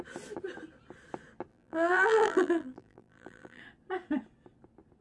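A woman laughing: breathy giggles, then a louder, squealing laugh about one and a half seconds in, trailing off into short chuckles. Faint clicks from hands working at a boiled egg follow near the end.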